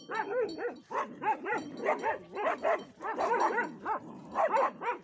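Dogs barking rapidly and excitedly as they chase a group of bulls away.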